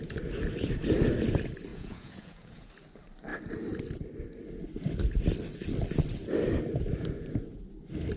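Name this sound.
river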